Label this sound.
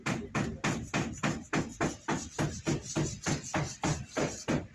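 hammer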